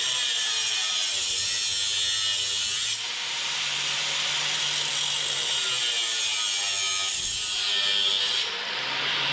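Electric angle grinder cutting a notch in a piece of metal conduit clamped in a vise, its wheel grinding against the metal. It runs continuously, the motor note sagging and recovering as the wheel is pressed in and eased off, with brief dips about three and eight and a half seconds in.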